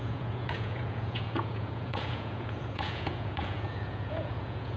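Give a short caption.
Basketball being dribbled on an outdoor hard court.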